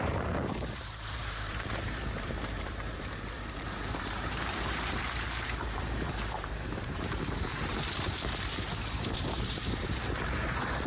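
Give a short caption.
Wind buffeting an outside-mounted microphone on an SUV driving a snowy track, over the steady low drone of the vehicle and its tyres.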